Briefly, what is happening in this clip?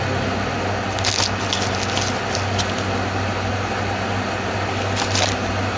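Thin plastic packaging wrap crinkling as it is handled.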